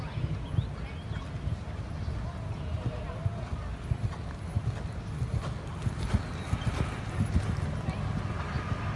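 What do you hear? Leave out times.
Hoofbeats of a horse cantering on soft sand arena footing: a steady run of low thuds.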